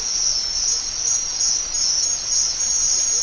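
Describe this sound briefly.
A steady, high-pitched chorus of crickets trilling without a break, with short bird chirps repeating at intervals throughout.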